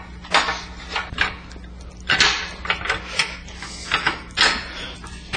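Scattered metal clicks and clinks as a steel pin is jiggled into grooved holes to line up in a snow blade's steel push-channel bracket. The sharpest knocks come about two and a half and four and a half seconds in.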